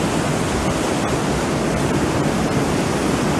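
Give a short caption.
Sea surf breaking and washing onto a beach, a steady, even rush of waves.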